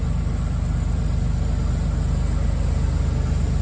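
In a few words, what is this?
diesel locomotive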